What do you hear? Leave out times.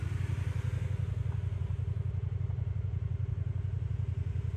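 Honda Pioneer 1000-5 side-by-side running steadily with a strong low engine drone.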